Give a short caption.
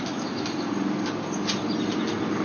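Outdoor ambience: a steady high insect drone with a few faint bird chirps and scattered light clicks.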